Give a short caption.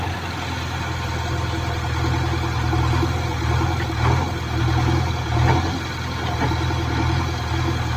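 Diesel engines of a JCB 3DX backhoe loader and a tractor running steadily as the backhoe digs and loads soil, with a few short knocks now and then.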